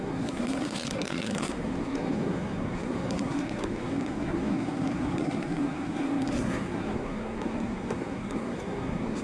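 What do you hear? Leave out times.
A plastic piping bag crinkling and squishing in a few short bursts as it is squeezed to pipe whipped cream, over a steady machine hum.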